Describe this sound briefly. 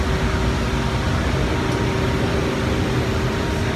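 A motor running with a steady hum and a thin high whine over it.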